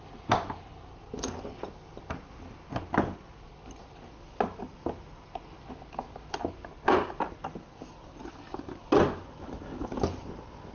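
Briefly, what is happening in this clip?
Irregular clicks and knocks of metal caster wheels being handled and set into a hardwood cabinet door on a wooden workbench.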